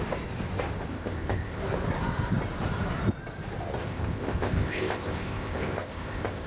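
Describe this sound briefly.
A long freight train of empty covered hopper cars rolling past: a steady rumble with the steel wheels clicking over the rails.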